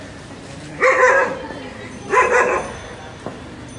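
A dog barking twice, two short loud barks about a second apart.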